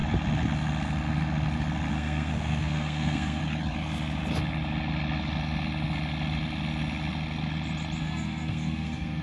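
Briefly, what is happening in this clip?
Ford TW25 tractor's straight-piped six-cylinder turbo diesel running steadily under load, pulling a four-furrow plough through the field.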